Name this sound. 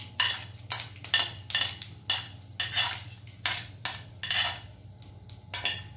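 spoon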